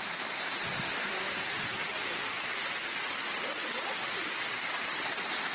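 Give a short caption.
Waterfall falling onto rocks.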